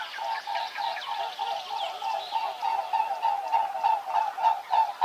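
Geese honking: a rapid run of short honks, about four a second, getting louder in the second half.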